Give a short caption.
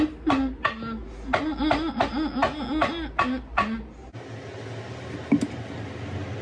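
Kitchen knife chopping an onion on a cutting board.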